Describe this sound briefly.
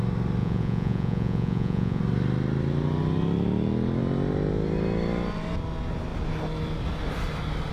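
Sport-bike engines running at a steady road speed over rushing wind noise.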